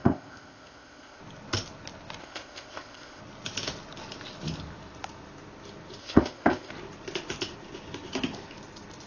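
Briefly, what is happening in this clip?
Small boning knife cutting along a bream's backbone on a wooden cutting board.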